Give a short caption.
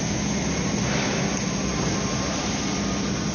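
Steady running noise of freight conveyor belts and warehouse machinery: a constant even hum with a low drone.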